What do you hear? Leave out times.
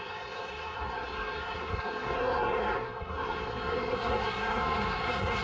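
Norfolk Southern diesel freight locomotive blowing its multi-chime air horn in long blasts.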